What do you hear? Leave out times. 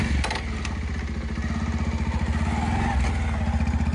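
A few small clicks.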